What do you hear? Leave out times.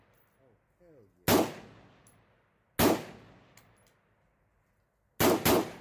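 A 7.5-inch AR-15 pistol in 5.56, firing Remington .223 55-grain rounds in semi-automatic fire: about seven sharp shots, each with a short echo.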